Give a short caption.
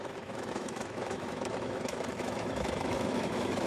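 Stock 12-volt Power Wheels Stinger XS ride-on running: its electric drive motors and gearboxes whine and its wheels rumble over asphalt. The sound grows steadily louder as the buggy drives toward the microphone.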